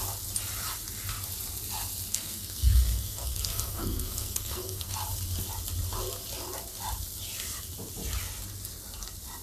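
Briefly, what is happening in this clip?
Boiled whole green moong beans sizzling in a little hot oil in a nonstick kadai, stirred with a silicone spatula that scrapes and taps the pan every so often.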